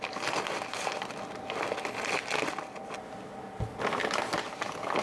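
Latigo leather strap being bent and handled against a steel block, giving crackling creaks and many small clicks as a copper rivet post is worked through its punched holes, with a single low thump a little before four seconds in.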